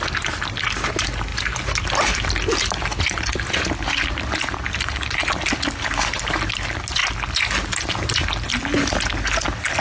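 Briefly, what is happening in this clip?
Several puppies lapping and licking from a shared dish: a dense, irregular patter of small wet tongue clicks and smacks.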